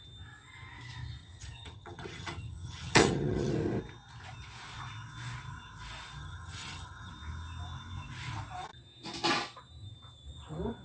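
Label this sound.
water tap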